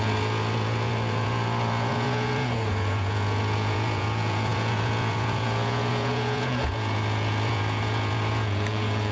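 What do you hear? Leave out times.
1972 BMW R75/5 750 cc air-cooled boxer twin engine running hard under race load, heard from on board the bike over steady wind rush. Its note jumps abruptly several times, with slower rises and falls between.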